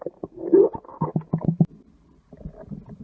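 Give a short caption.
Muffled underwater sound of stream water sloshing and gurgling around a camera as it is dipped below the surface. The open-air hiss cuts off as it goes under.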